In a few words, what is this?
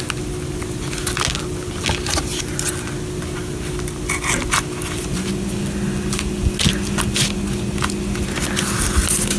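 tape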